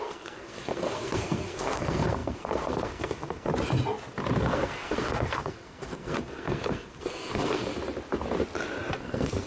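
American Akita moving about in snow at close range, stepping onto snowy deck steps and sniffing at a boot: soft, irregular crunches and rustles.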